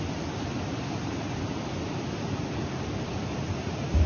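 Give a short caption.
Steady rush of a river cascade, white water tumbling over rocks.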